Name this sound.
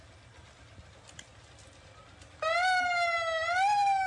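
siren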